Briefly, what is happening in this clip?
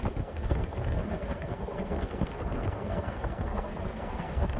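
Wind blasting the microphone over the steady rumble of an express passenger train's wheels on the rails at high speed, heard from an open coach door or window.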